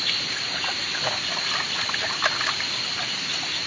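River water trickling over rocks, with a few small wet clicks and splashes as fish are handled, over a steady high-pitched tone.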